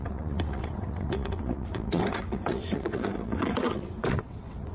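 Plastic battery tray knocking and scraping against the engine bay as it is worked free and lifted out, with a string of sharp clacks from about two seconds in and a last loud knock near the end.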